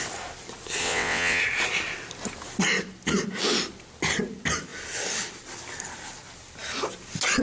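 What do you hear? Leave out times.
A boy coughing in repeated fits of short, harsh coughs, played as someone sick with a sore throat and flu, with breathy noise between the fits.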